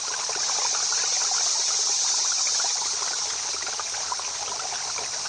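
Running water trickling steadily, fading up from silence at the start.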